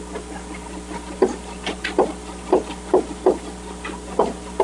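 A series of about eight light, sharp taps, irregularly spaced, starting about one and a half seconds in and running until near the end.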